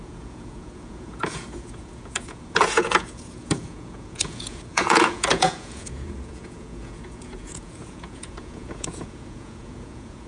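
Scattered light clicks and taps of fingers handling a sewing machine while threading its needle. They come in short clusters, the loudest about halfway through.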